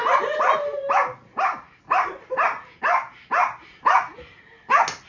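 A dog barking repeatedly at an even pace, about two barks a second, with voices shouting during the first second.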